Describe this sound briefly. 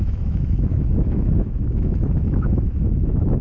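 Wind buffeting the microphone of a rider-mounted camera on a mountain bike going downhill on a dirt trail: a steady, loud low rumble, with frequent short knocks from the bike over the rough ground.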